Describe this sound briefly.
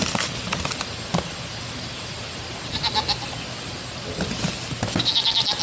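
Goat kids bleating.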